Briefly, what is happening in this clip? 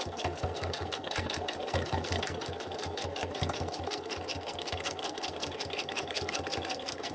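Domestic sewing machine stitching steadily during free-motion quilting, the needle and hopping foot going up and down through the quilt in a fast, even run of strokes.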